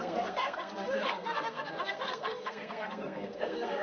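Several women talking over one another at once: overlapping chatter with no single clear voice.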